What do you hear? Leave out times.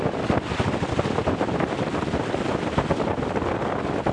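Wind buffeting the boat-mounted camera's microphone, loud and steady, over the rush and splash of water along the hulls of a Weta trimaran sailing at speed.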